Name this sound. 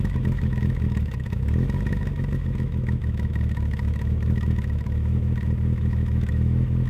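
car engine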